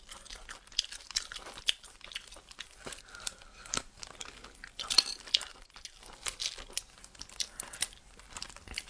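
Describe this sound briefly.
Close-up crunching and chewing of cooked mantis shrimp, the hard shell cracking in a dense run of sharp crackles between bites, with a couple of brief lulls.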